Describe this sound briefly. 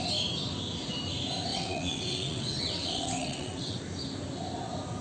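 Birds chirping, many short overlapping chirps.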